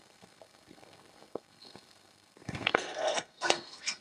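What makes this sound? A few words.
spoon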